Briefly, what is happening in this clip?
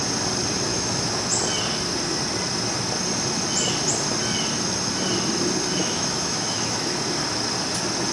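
Steady, high-pitched drone of a crickets-and-insects chorus in the woods.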